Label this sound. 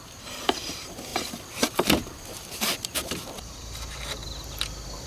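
bamboo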